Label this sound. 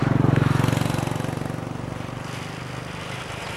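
vehicle engine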